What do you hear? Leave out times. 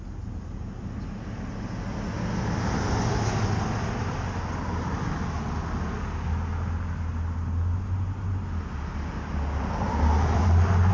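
Cars passing on a street.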